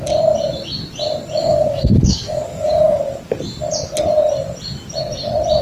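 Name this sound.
wrapping paper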